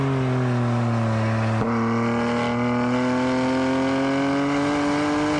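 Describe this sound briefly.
BMW F80 M3's twin-turbo straight-six being driven hard on a track. The engine note climbs steadily under acceleration and falls away under braking, with several brief breaks and jumps in pitch as the six-speed manual is shifted.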